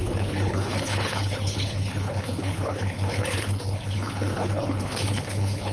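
Foamy slime being squeezed, kneaded and stretched by hand, with wet squishing and many small crackling pops of bursting foam bubbles; one sharper pop about five seconds in.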